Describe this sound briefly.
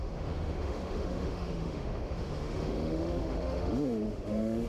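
Dirt bike engine on the move, revving up through the gears in repeated rising sweeps over a constant low rumble.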